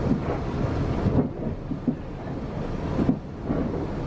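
Steady loud rumble of a moving train, heard from inside the carriage.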